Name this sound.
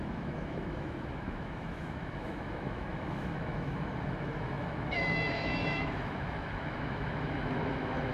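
electric train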